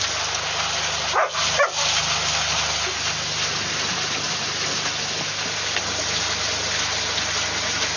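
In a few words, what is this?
mortar and pestle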